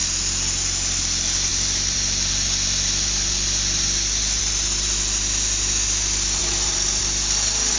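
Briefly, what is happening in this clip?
Ford 100E four-cylinder side-valve engine idling steadily, running on its own after being freed from seizure.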